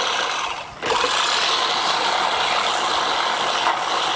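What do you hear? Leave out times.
Remington push reel mower's spinning reel blades cutting thick grass.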